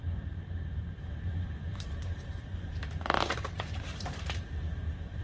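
Pages of a hardcover picture book being turned: a brief paper flick about one and a half seconds in, then a longer rustle of the page going over about three seconds in, over a steady low hum.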